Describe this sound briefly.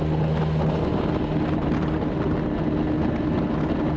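Outboard motor of a flats skiff running steadily with the boat underway at speed.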